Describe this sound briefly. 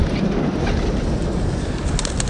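A flock of feral pigeons close around.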